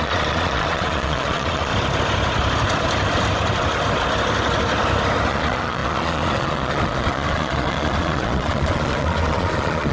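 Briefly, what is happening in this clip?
Tractor engine running steadily under load, driving a PTO-driven Yapel DG-140 reaper-binder whose cutter bar and binding mechanism clatter continuously as it cuts wheat.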